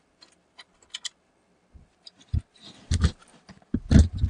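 Scattered light clicks and a few dull knocks, played at four times speed, from hands fitting a metal frame rail and its small screws to the base of a delta 3D printer.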